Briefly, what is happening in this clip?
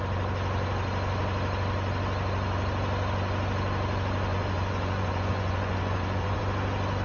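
Air-cooled flat-four engine of a 1972 Volkswagen Super Beetle cruising on the highway, heard from inside the cabin along with road noise.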